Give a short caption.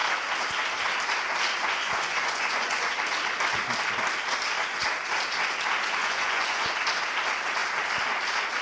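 Audience applauding steadily, a dense continuous clapping from many hands, following the close of a lecture.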